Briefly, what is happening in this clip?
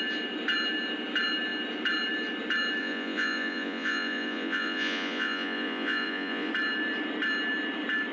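Lionel O-gauge Union Pacific SD70ACe 'George Bush 41' model diesel locomotive running.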